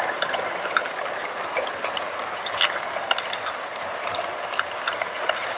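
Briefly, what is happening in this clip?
Model railway train, a steam locomotive and coaches, running along the layout's track: a steady run with a dense clicking of wheels over rail joints and points.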